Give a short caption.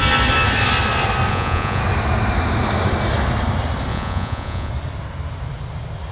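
Boeing 777-300ER's GE90-115B jet engines on the landing roll on a wet runway.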